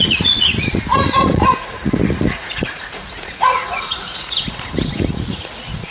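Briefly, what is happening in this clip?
Greylag goose goslings peeping: many thin, high, falling peeps.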